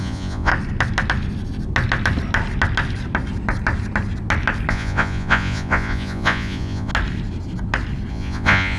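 Chalk writing on a chalkboard: a quick, irregular run of sharp taps and short scratches as letters are written out, with a louder tap about eight and a half seconds in.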